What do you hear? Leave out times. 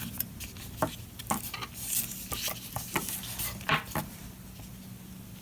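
Plastic screw-top jar being unscrewed and its lid set down on a hard tabletop.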